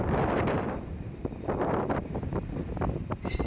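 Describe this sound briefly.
Wind buffeting the microphone high up on a container quay crane, gusting in waves.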